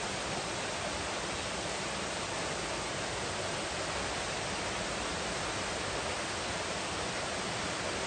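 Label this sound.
stream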